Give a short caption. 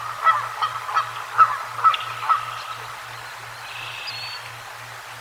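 Birds calling in two loud runs of rapid, repeated notes.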